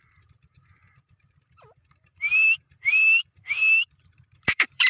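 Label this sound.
francolin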